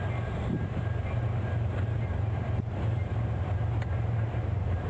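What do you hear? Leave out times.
Diesel-electric locomotive engine running with a steady low drone.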